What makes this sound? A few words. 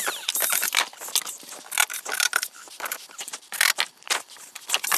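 power tool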